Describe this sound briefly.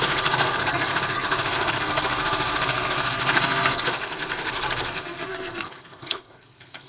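Electric domestic sewing machine stitching steadily.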